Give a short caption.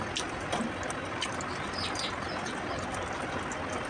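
Close-up eating by hand: scattered small clicks of chewing and lip smacking, with fingertips scraping on a steel plate, over faint steady background noise.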